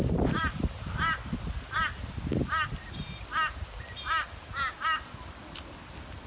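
A crow cawing, a series of about eight short, evenly spaced caws. Wind buffets the microphone with a low rumble, loudest at the start.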